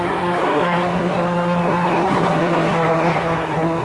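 Small waves washing on a sandy beach, a steady surf rush, with a steady low hum underneath.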